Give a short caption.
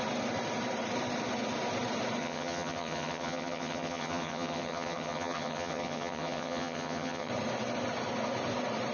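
Metal lathe running steadily while turning a steel spur gear on a mandrel, the motor and drive giving an even hum with a few steady tones.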